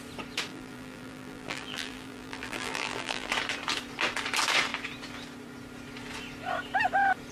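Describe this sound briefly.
Hands handling plastic lamp-holder parts and electrical cable: scattered clicks, taps and rustling.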